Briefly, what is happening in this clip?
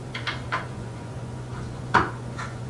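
Plywood brace and clamp being handled against the bed frame: a few light clicks and taps.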